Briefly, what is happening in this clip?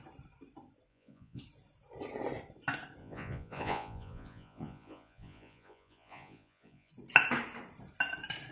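A metal spoon clinking against a ceramic soup bowl several times.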